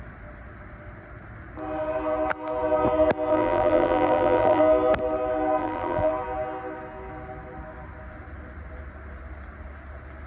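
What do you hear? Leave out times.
Train horn sounding two long steady blasts.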